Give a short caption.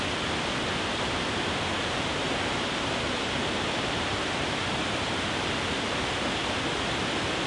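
Small waterfall: water pouring over a low rock ledge into a pool, a steady, even rush that does not change.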